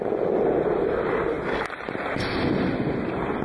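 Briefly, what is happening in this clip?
Ice hockey skates scraping on the ice, with sharp cracks from a stick shooting a puck and the puck striking the goaltender's pads.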